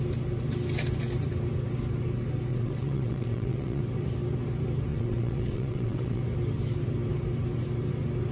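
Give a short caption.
A steady low mechanical hum, with a few faint clicks and rustles from baby Aldabra tortoises feeding on lettuce.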